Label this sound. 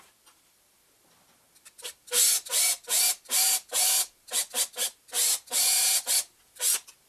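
cordless drill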